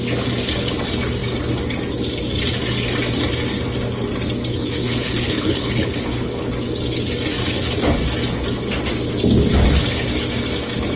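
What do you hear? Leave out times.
Samsung top-load washing machine filling with water early in a quick wash cycle.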